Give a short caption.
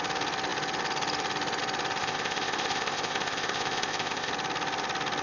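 8 mm film projector running: a steady mechanical whir with a constant high whine.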